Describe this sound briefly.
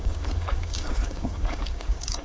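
Close-miked chewing and biting as a person eats sugar-dusted food, with many quick, sharp mouth clicks and smacks coming irregularly throughout.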